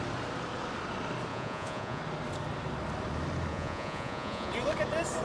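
A vehicle engine hums steadily at low revs under outdoor traffic noise, with people talking. A voice stands out briefly about five seconds in.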